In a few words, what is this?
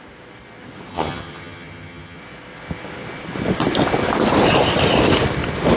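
rustling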